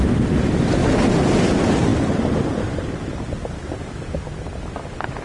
Mogán, Gran Canaria, waves on stones
Las Palmas, Spain, 30 January 2017